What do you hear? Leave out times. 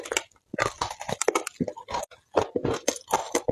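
Shaved ice being bitten and chewed close to the microphone: dense, rapid crunching and crackling.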